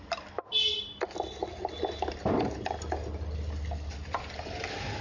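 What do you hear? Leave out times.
A steel spoon clinking and scraping against a small steel bowl as masala chaat is stirred and mixed, in quick runs of light clinks.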